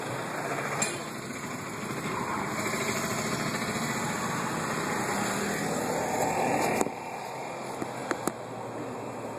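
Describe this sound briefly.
Street traffic of motorcycles, auto-rickshaws and cars running past, with a few short horn toots.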